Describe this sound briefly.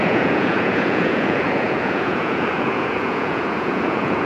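Steady rushing wash of surf, even throughout, with no distinct calls or knocks standing out.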